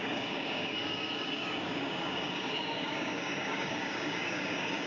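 Large gas burner under a brass pot of tea, running with a steady roar and a thin high whine.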